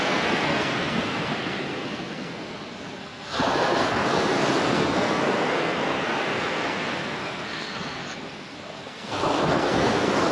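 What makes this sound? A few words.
ocean waves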